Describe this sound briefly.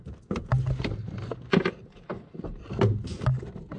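Irregular knocks, clatters and rubbing as a Volvo 740's engine wiring harness, with its plastic connectors, is dragged through a tight opening into the engine bay and snags on the way.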